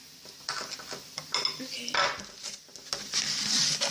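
A spoon stirring slime in a bowl, clinking and scraping against the bowl in a few sharp clicks, with a softer rustling stretch near the end.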